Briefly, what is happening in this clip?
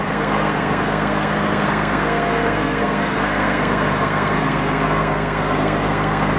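Caterpillar 3304 four-cylinder diesel engine of a D4H-LGP crawler dozer running steadily.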